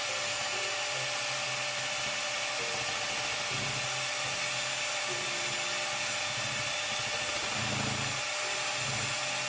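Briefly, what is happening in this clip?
Handheld electric mixer running steadily, its beater whipping thick quark cheese mixture in a glass measuring cup, with a few louder bumps as it is moved around.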